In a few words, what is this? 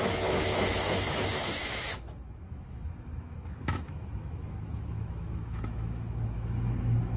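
power ratchet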